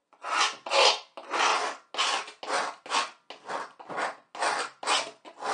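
A pointed hand tool scratching quick strokes into the surface of a blackboard, carving the lines of a picture. About a dozen separate scraping strokes, roughly two a second, start about half a second in.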